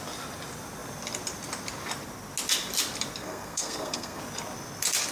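Hand-held metal olive pitter clicking as it is squeezed to punch holes in dried limes: a few sharp, irregular clicks.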